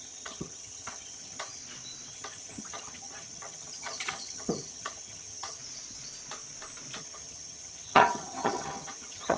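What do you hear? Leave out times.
Crickets chirring steadily in one continuous high-pitched drone. Scattered knocks and clatter from metal cooking pots and utensils come through it.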